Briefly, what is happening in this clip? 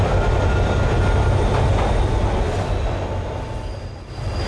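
Subway train running.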